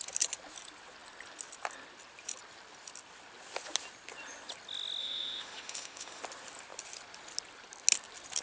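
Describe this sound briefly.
Scattered small clicks and light metallic rattles from handling a deeply hooked brown trout and working the fishing lure's hook free.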